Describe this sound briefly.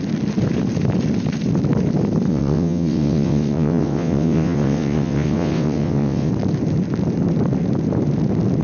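Wind rushing over the microphone and tyres rolling over a rough dirt path as a bicycle coasts downhill, with small knocks and rattles over bumps.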